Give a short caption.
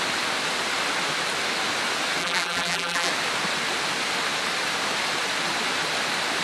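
Waterfall: water cascading and splashing over rocks in a steady, unbroken rush.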